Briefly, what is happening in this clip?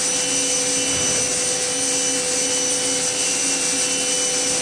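Okuma MB-5000HII horizontal machining center milling a metal block: a steady, loud spindle whine mixed with cutting and coolant noise.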